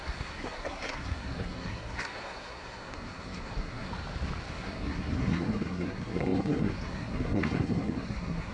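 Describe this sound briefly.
Wind rumbling on the microphone in uneven gusts, over water splashing and lapping against a kayak under way, with a few light knocks.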